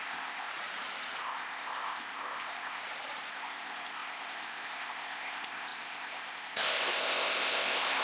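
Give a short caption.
Steady rain falling, an even hiss with an occasional single drop tick.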